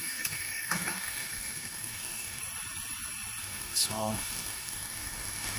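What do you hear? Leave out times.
Three-burner propane camp stove burning, a steady hiss of gas and flame.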